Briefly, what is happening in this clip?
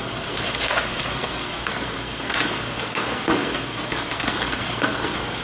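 Scattered light clicks and taps as hands work a wire into the terminals of a Schneider TeSys IEC contactor mounted on DIN rail.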